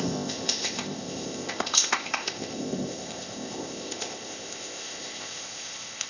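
Rolling thunder rumbling, loudest at the start and dying away, over steady rain. A few sharp ticks sound about two seconds in.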